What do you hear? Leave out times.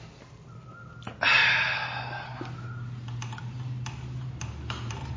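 Cloth duster rubbed back and forth over a whiteboard to wipe it clean.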